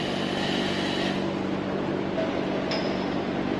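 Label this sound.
aerial lift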